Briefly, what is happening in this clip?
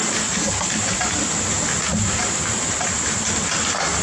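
Two rabbits chewing fresh sweet basil leaves: irregular small crisp clicks of munching, a few louder than the rest, over a steady high hiss.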